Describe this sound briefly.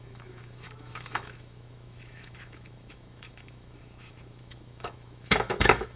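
Paper and craft tools handled on a tabletop: scattered light ticks and rustles.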